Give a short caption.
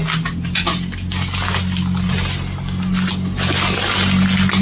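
Crinkling and rustling of a coffee bag being handled.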